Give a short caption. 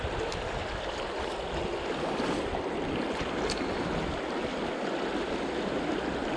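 Fast river current rushing and splashing around a wading angler's legs, heard close to the water surface.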